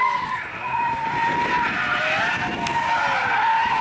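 Ford Sierra Sapphire rally car's engine under hard throttle, with its tyres squealing in a steady high whine as it slides through a tight chicane. The engine note swings up and back down about three seconds in.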